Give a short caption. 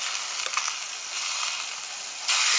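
Fish fillets frying in oil in a steel pan, a steady sizzling hiss with small crackles.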